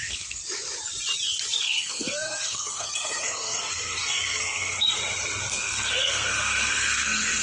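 Outdoor ambience: small birds chirping in short calls over a steady high hiss, with one sharp click about five seconds in.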